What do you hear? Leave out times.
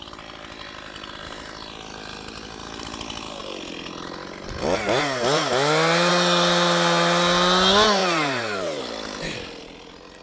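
Chainsaw idling.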